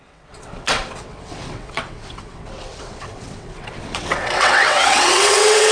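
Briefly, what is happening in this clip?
A sliding miter saw runs and cuts through a short piece of oak molding.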